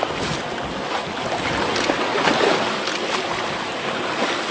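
A boat running through choppy sea: water rushing and splashing, with wind buffeting the microphone. A sharp knock near the end.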